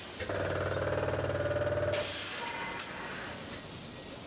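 A foundry machine running with a loud, rough, pitched buzz for about two seconds, then cutting off suddenly, over the steady din of the shop floor.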